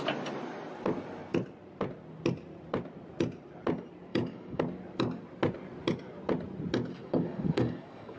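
Mallet blows on the top of a metal sailboat chainplate, struck about twice a second in an even rhythm with a short pause near the end, hammering out a chainplate that is stuck tight in the deck, which he suspects is epoxied in.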